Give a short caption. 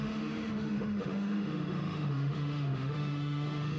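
BMW E30 rally car's S50 straight-six engine under hard driving, heard from inside the cabin. The engine pitch climbs and drops over and over as it is worked up through the gears and falls back for corners.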